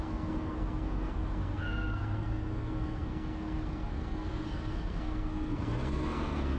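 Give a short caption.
City street traffic: steady road noise from passing vehicles.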